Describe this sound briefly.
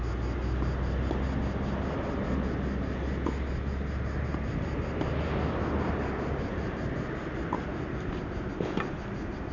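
Tennis rally on a clay court.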